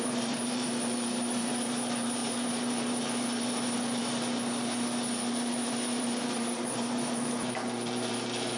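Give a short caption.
Electric meat grinder's motor running with a steady hum, driving ground meat through a stuffing tube into a summer sausage casing.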